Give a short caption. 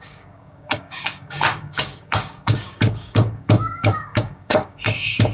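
Wooden pestle pounding green chilies in a stone mortar.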